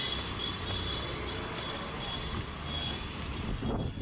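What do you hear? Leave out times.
Steady street traffic noise from passing motorbikes and cars, with faint thin high tones from distant horns.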